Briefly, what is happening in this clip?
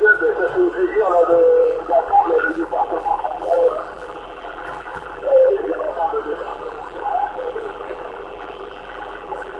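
Yaesu FT-450 transceiver receiving on the 27 MHz CB band: a steady hiss of band noise with faint, garbled distant voices.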